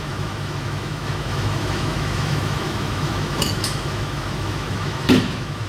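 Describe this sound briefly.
Steady low hum.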